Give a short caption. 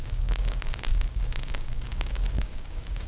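Crackling static of scattered sharp clicks over a low hum.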